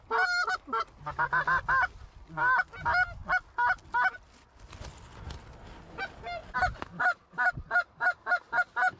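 Geese honking: many short, repeated calls, often overlapping, with a lull about halfway through before the honking picks up again.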